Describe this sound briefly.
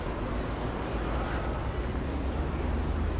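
Steady outdoor city ambience: a continuous low rumble under an even noisy haze.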